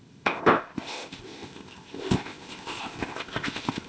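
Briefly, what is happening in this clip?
Cardboard shipping box being pulled open by hand: flaps bending back and cardboard tearing and rustling in irregular bursts.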